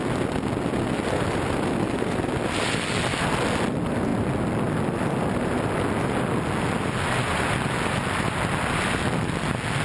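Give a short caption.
Radio-control airplane's motor and propeller giving a steady drone under heavy wind rush over the bare onboard GoPro camera in flight.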